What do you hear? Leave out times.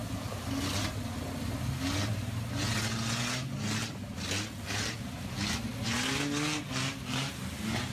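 Engines of several 1500cc banger racing cars revving hard as they race, their pitch rising and falling, with many short sharp cracks mixed in.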